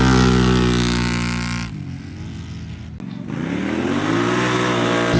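ATV engines run at full throttle on a drag launch, the pitch held high, then falling away about one and a half seconds in. After a sudden break, an engine climbs in pitch again and holds high near the end.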